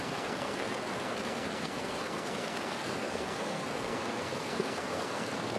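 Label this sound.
stream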